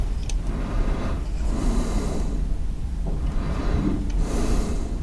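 Close-up breathing through the nose: about three slow breaths, with a couple of faint clicks from plastic model parts being handled.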